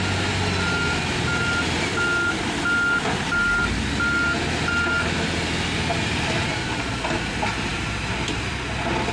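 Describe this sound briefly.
Heavy construction machine's reversing alarm beeping steadily over the running diesel engines of a wheel loader and dump truck.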